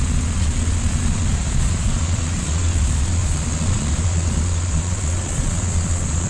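Steady city traffic rumble, a continuous low drone with a steady high hiss over it and no distinct events.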